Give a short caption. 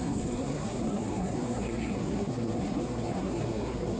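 Steady running noise of a Keisei 3500 series commuter train standing at the platform with its doors open, its onboard equipment humming evenly.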